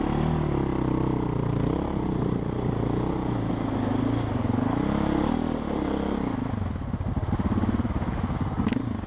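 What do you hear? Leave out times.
KTM 450 EXC enduro motorcycle's single-cylinder four-stroke engine running throughout.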